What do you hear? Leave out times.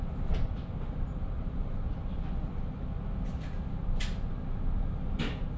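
The twin Niigata DMF13HS diesel engines of a KiHa 54 railcar idle as a steady low rumble, heard from inside the car, with a few sharp clicks.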